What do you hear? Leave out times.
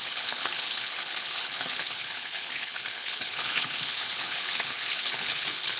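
Pork belly slices sizzling steadily in a frying pan, with a few light knocks and clicks of kitchen utensils.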